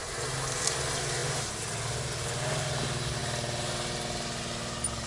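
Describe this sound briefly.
SUV engine pulling steadily under load on a hill climb.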